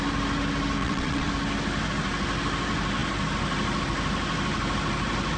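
Engine of heavy construction machinery running steadily, with a faint high whine held throughout.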